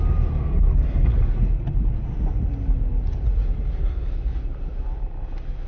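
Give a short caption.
2016 Scion FR-S's flat-four boxer engine heard from inside the cabin while driving, over a steady low road rumble.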